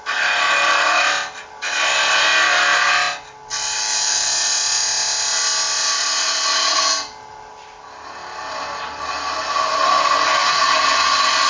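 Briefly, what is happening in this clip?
Wood lathe spinning while a Robert Sorby TurnMaster box cutter hollows out the inside of a small box lid.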